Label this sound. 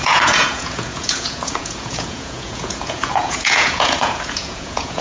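dog toy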